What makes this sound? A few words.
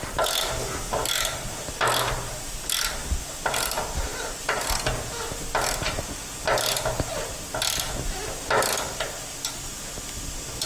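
ratchet wrench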